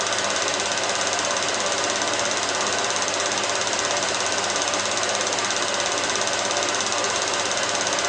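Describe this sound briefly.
16mm film projector running: a steady mechanical clatter and whir from the film transport, unchanged throughout.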